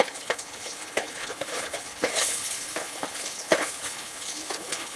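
Sizzling and crackling on a gas barbecue grill, with scattered sharp clicks and knocks as vegetables are turned over in an aluminium foil tray. The loudest click comes a little before four seconds in.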